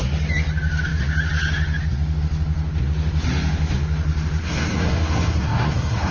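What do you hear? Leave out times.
Car engine running.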